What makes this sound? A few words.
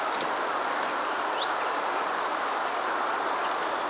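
ambience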